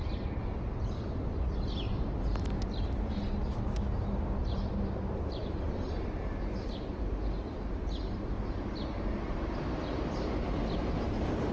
Sound effects > Animals
20250515 1523 sheep and cars phone microphone
sheep and cars
atmophere, field